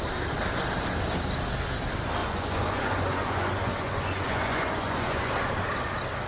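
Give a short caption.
Double-stack intermodal freight cars rolling past close by, a steady loud rush of steel wheels on rail.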